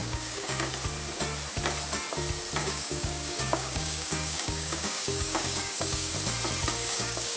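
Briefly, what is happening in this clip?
Chopped cabbage, carrot and capsicum sizzling in hot oil in a pan as a wooden spatula stirs and tosses them, with frequent clicks and scrapes of the spatula against the pan over a steady sizzle.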